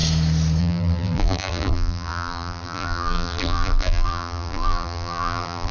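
Dry rice poured from a measuring cup into the inner pot of a small Koizumi rice cooker, a brief hiss over a steady hum. Then come knocks of handling and a low rumble, birds calling about twice a second, and a short high beep near the end as a button on the rice cooker is pressed.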